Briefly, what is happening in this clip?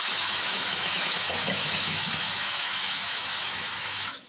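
Water poured from a bowl onto sugar in a nonstick frying pan on the stove.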